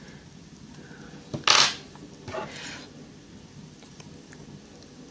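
Scissors snipping through dry orchid roots at the base of the plant: a sharp crunchy cut a little under two seconds in and a fainter one about a second later, with light rustling of the roots being handled.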